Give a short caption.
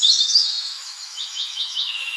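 Birdsong.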